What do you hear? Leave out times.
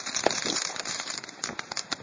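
Fireworks going off close by: a continuous hiss of comets and fountains shooting up with scattered pops.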